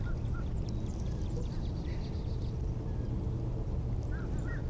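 Steady wind rumble on the microphone, with a few short chirping bird calls near the start and again near the end.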